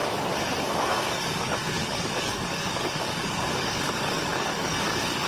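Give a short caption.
Steady, loud aircraft-engine noise of a flight line, running without a break.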